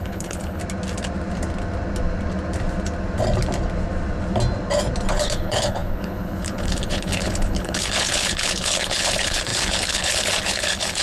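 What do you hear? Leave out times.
Plastic and paper food packets crinkling and rustling as they are handled and opened, with scattered small clicks and taps.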